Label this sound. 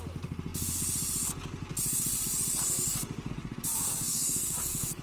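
spray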